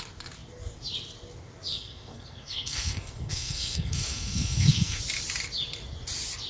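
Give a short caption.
Aerosol spray-paint can: the mixing ball rattles in quick clusters as the can is shaken.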